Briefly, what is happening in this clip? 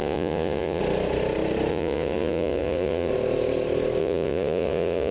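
Rental go-kart engine running under throttle, its pitch rising along the straights and dropping each time the driver lifts for a corner, several times over.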